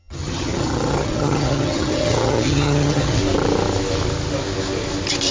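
Domestic cat purring, a steady low rumble that starts just under half a second in.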